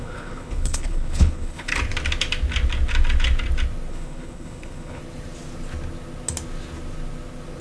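Computer keyboard keystrokes and clicks: a quick run of keypresses from about one and a half to three and a half seconds in, with scattered single clicks before and after, over a faint steady hum.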